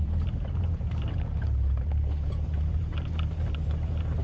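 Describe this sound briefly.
Off-road SUV driving slowly along a rocky dirt trail: a steady low rumble of engine and drivetrain, with tyres crackling and crunching over loose gravel and rock.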